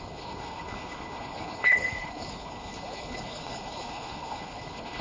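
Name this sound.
ping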